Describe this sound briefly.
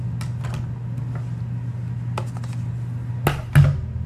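Scattered clicks and knocks of computer gear being handled on a glass desk.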